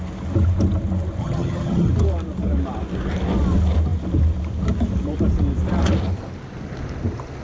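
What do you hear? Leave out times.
Wind buffeting the camera's microphone in a heavy low rumble, with water rushing along the hull of a sailboat under way.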